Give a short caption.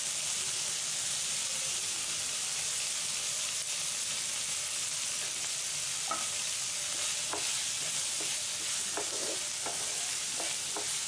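Onions, tomatoes and herbs sizzling steadily in hot oil in a pan.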